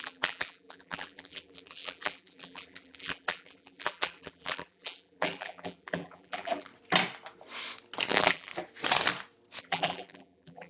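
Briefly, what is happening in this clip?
A deck of tarot cards shuffled by hand: a quick, uneven run of crisp card snaps and slides.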